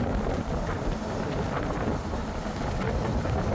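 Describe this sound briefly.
Steady road and wind noise of a vehicle travelling at speed, with a deep rumble and a few short knocks.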